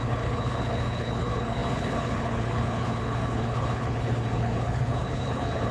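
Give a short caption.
Amtrak EMD F40PH diesel locomotive running steadily, a low, even engine drone with a few steady tones above it and no change in pitch or level.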